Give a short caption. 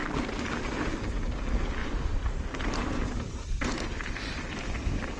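Mountain bike descending a rough, rocky trail: a steady rumble of tyres over loose slate and the bike rattling, mixed with wind on the action camera's microphone. The noise drops briefly a few times.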